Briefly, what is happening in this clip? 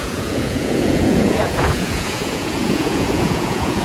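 Rough sea surf breaking and washing over rocks, a steady rushing noise.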